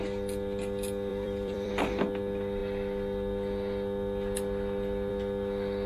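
A steady, even hum with a brief handling rustle about two seconds in.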